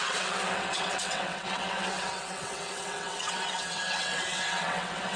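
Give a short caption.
Light metallic clicks and scraping of a wrench working bolts on a steel thresher frame, over a steady low hum.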